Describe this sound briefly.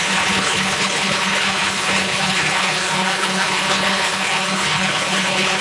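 Steady motor drone, a many-toned hum whose pitch wavers slightly but never stops.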